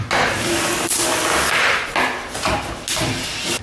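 A plastic ruler being swept over adhesive laminate film on sticker paper, making about four separate scraping strokes as the film is pressed flat and air bubbles are worked out.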